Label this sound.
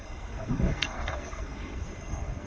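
bird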